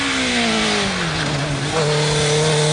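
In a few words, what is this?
sidecar motorcycle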